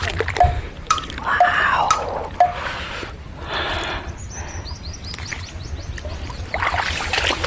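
Water drops plopping into a pond, six sharp, evenly spaced drips about twice a second, each with a short ringing note. Soft sloshing and rustling of water follow.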